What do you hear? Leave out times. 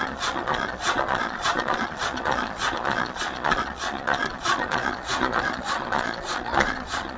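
1925 Hein 18 hp single-cylinder marine hot-bulb engine running slowly.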